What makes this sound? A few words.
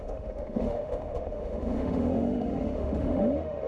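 motorcycle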